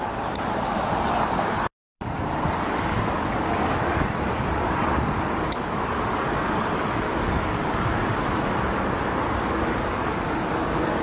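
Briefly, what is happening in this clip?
Steady city road-traffic noise.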